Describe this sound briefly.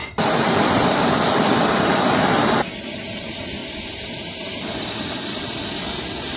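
Forged steel naginata blade scraping and slicing through a block of red wax.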